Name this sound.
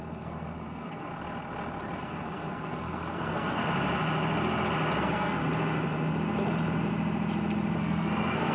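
diesel truck engine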